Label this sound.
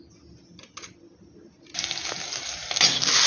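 frying food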